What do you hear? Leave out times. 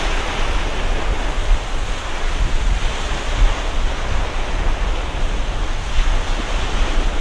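Wind-driven waves breaking and washing on a gravel lakeshore.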